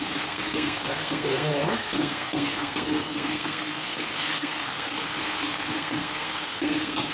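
Minced pork and seasoning paste sizzling in oil in a wok, with a metal spoon repeatedly scraping and pressing against the pan as it is stir-fried.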